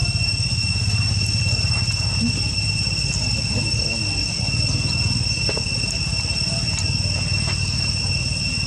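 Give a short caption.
Steady high-pitched drone of insects, two even tones held without a break, over a low rumble.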